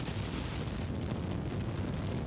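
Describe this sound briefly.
Strong tornado wind rushing past and buffeting the microphone: a steady, loud rushing noise.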